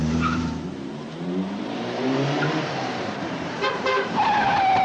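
Car engine running and revving in a street, then a car horn: a few short toots about four seconds in, followed by one held note for about a second near the end.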